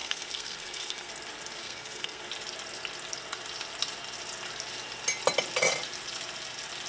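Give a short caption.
Scallops sizzling steadily in hot fat in a stainless steel skillet, with the occasional scrape and clink of a metal spoon against the pan as the fat is basted over them.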